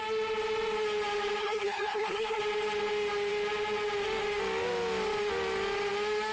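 Strider Flex 250 racing quadcopter's brushless motors and propellers whining loudly, picked up close by its onboard camera. It is a steady high hum that, about four and a half seconds in, splits into two wavering pitches as the motors change speed during a manoeuvre, then settles again.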